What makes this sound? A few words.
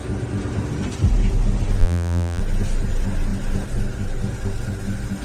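rumble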